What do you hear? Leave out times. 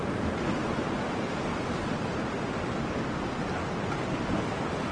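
Sea washing in among boulders on a rocky shore: a steady, even wash of small waves with no distinct breaking surges.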